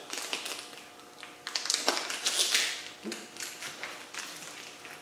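Crinkling of packaging and light clicks as connecting-rod bearing shells are taken out of their packet and handled, loudest about two to three seconds in.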